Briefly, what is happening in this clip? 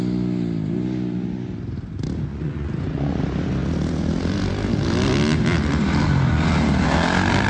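Motocross dirt bike engines running hard on the track, their pitch rising and falling as riders rev, shift and pass.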